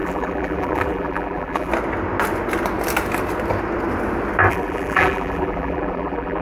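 Plastic cling film crinkling and crackling as it is peeled off a glass bowl, in scattered small clicks, with two louder sharp crackles about four and four and a half seconds in.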